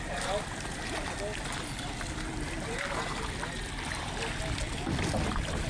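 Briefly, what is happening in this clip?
Open-air harbour noise: a steady low rumble with faint distant voices.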